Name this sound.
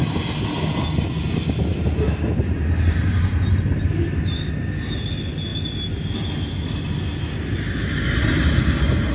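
freight train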